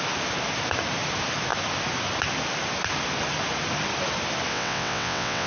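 Steady, even rushing hiss, with four short, sharp clicks in the first half.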